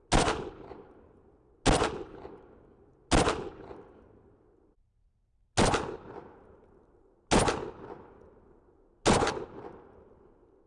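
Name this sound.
shotgun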